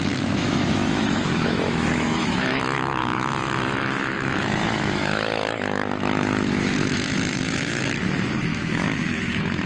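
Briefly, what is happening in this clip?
Dirt bike engines revving on a dirt track, pitch rising and falling as the riders open and close the throttle and change gear.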